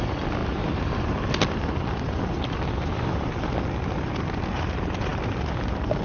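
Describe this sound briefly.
Steady wind rumble on the microphone and road noise from a moving vehicle.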